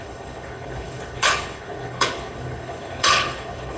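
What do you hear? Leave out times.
Steel ladle clinking against a stainless steel steamer basket and a ceramic plate as steamed dumplings are lifted out. There are four sharp clinks, each ringing briefly.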